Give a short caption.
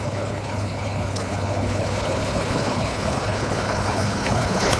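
Kobelco crawler excavator's diesel engine running steadily under load as it digs, swings and dumps soil.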